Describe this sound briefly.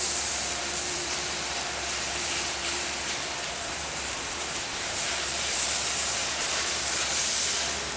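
A torch working steel.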